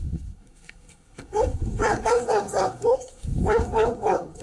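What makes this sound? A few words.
dog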